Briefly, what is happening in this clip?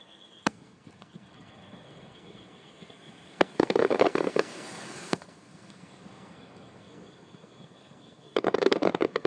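Fireworks going off.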